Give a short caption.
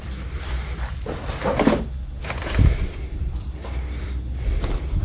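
Stored camping gear and household clutter being lifted, shifted and put down by hand: irregular knocks and thuds with handling rustles.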